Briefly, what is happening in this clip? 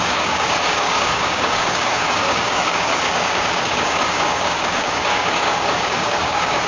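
20 hp Aultman-Taylor steam engine running steadily under belt load, with a regular rhythmic beat.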